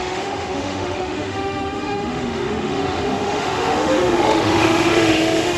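Several winged Lightning Sprint cars racing on a dirt oval, their engines revving up and down through the turn. The sound grows loudest about four to five seconds in as cars pass close by, then eases.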